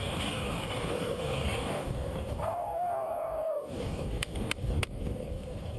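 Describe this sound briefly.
Wind buffeting the microphone of a camera riding along on a downhill speed skateboard, over the steady rumble of the wheels rolling fast on asphalt.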